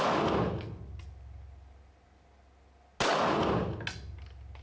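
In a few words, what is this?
pistol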